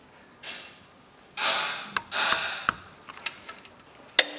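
Combination wrench tightening the fill plug on the front differential housing: several sharp metallic clicks of the tool on the plug, the loudest near the end, with a few short rushing noises in between.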